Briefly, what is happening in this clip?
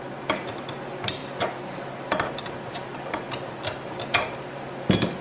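Steel parts of a quick-change lathe tool post clinking and knocking as it is taken apart by hand, with a steel rod worked in its centre bore.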